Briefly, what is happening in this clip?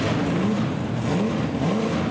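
A mud truck's engine at high revs under heavy load in deep mud.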